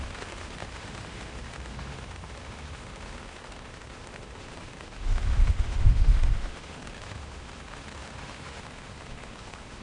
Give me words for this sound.
umbrella under rain
Bruit des gouttes d'eau frappant un parapluie. « Demandez à un Basque pourquoi il pleut, il vous répondra : il ne pleut pas, il est vert !
Les commentaires sont aussi les bienvenus :-)
Sound of raindrops hitting an umbrella.
Want to support this sound project?
Many many thanks